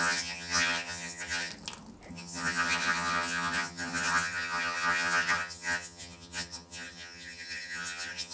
Sound effects > Objects / House appliances
Watering Can in a Potted Plant
the sound of carefully watering a potted plant
Splashing, Watering, Water